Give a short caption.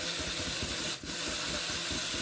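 Personal bullet-style blender motor running loud and steady as it blends a fruit drink, with a low motor hum under the whirring.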